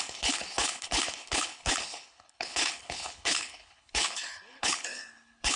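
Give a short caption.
Rapid handgun fire at a shooting stage.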